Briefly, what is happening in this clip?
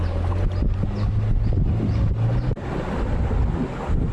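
Outboard motor of a river longboat running steadily under a rush of river water and wind on the microphone.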